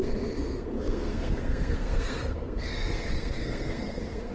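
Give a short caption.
Honeybees buzzing around an opened hive, a steady hum.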